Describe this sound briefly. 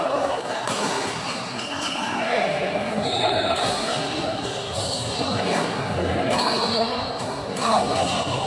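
Badminton rally in a large indoor hall: sharp, irregular smacks of rackets striking the shuttlecock. Onlookers talk and call out throughout.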